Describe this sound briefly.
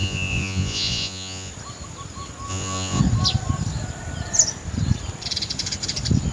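Small songbird calling at its nest.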